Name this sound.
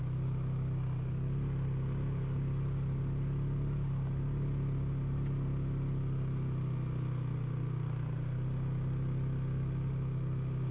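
ATV engine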